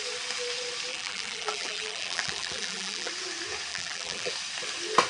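Diced potatoes and ground green masala sizzling steadily in hot oil in an iron kadhai, with one sharp click near the end.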